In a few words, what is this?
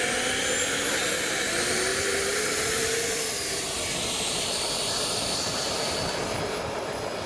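ducted fan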